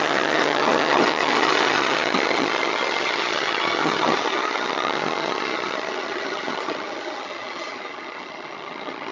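A train running away along the track, its noise fading steadily, with short paired clicks of the wheels over rail joints about one and four seconds in.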